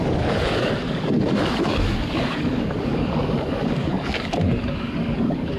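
Wind buffeting the microphone over sea water washing along a boat's hull.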